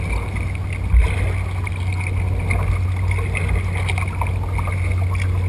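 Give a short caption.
Kayak being paddled on calm water: the paddle dipping and splashing lightly, with a few short knocks against the hull.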